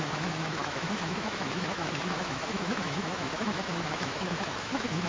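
Steady rain-like hiss of masking noise, even and unbroken, with a faint low murmur underneath: the buried affirmations of a subliminal track.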